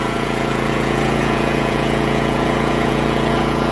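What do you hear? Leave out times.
Champion 8750-watt open-frame inverter generator cold-started on its electric push-button start with the choke out.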